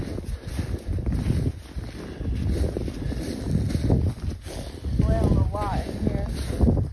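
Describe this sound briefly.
Wind buffeting the microphone in irregular low gusts.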